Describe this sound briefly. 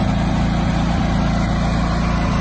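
Chin Shui 8000 W open-frame petrol generator running steadily while powering an inverter arc welder.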